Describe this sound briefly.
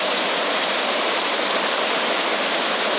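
Mountain stream water rushing and splashing over a small rocky cascade, a steady rush without a break.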